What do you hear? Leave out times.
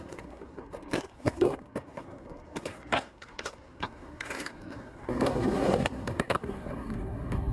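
Skateboard tricks on concrete: wheels rolling, with many sharp clacks of tails popping and boards landing, and a stretch of the board scraping along a concrete ledge.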